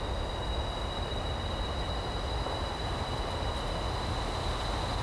中山紀念林, Kinmen County - in the Park
in the woods, the wind, Traffic Sound, Aircraft flying through
Zoom H2n MS +XY